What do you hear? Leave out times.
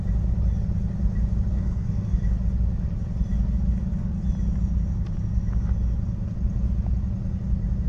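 Diesel-electric freight locomotives idling at rest, the nearest a Norfolk Southern SD70M-2 with its EMD 710 V16 diesel.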